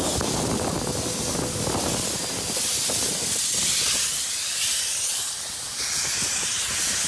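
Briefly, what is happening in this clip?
NSW 32 class steam locomotive 3265 and its carriages rolling past at close range, wheels rumbling on the rails.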